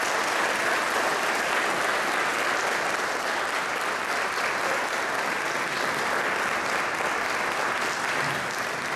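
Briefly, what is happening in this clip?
An audience applauding a stage performance.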